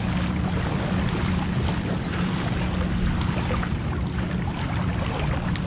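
Steady wind noise on the microphone and water rushing and splashing along the hull of a small sailboat under way, with small splashes ticking throughout.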